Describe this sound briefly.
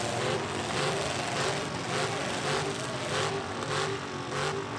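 Several demolition derby trucks' engines running and revving at once, their pitch repeatedly rising and falling, over a rough low rumble.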